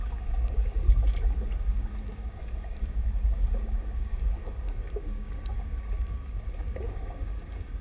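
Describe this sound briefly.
Muffled underwater sound picked up by a GoPro in its waterproof housing: a steady low rumble of water moving around the camera.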